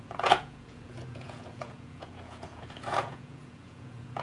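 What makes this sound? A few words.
handling noise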